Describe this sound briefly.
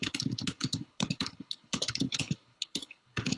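Typing on a computer keyboard: a few single keystrokes.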